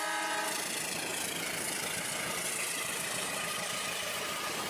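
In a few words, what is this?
train horn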